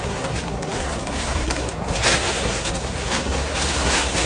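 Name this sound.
fire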